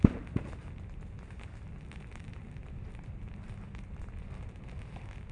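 Leaf litter and orchard debris burning under an advancing lava flow, crackling steadily with small ticks. Two sharp pops come near the start, about a third of a second apart, the first much louder.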